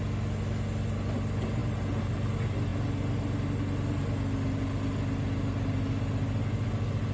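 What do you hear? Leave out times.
Kubota K008-3 mini excavator's diesel engine running steadily while it digs.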